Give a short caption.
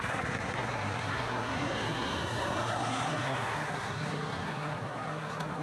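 City street traffic.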